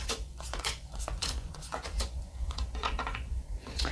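Tarot cards being drawn from the deck and laid down on a table: a quick, irregular series of light clicks and slaps.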